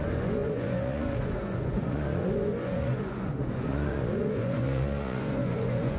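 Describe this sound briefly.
Ford Mustang RTR Formula Drift car's V8 engine, heard from inside the cockpit, revving up and down again and again as the car is driven sideways through a drift run.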